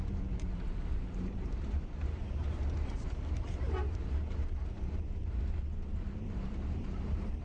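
Steady low rumble of a moving long-distance coach, engine and road noise heard from inside the passenger cabin.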